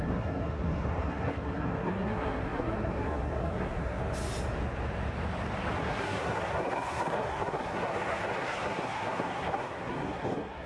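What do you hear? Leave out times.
Class 68 diesel locomotive running at low speed.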